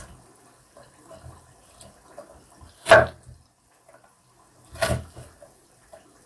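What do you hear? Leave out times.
Kitchen knife chopping a peeled onion on a wooden cutting board.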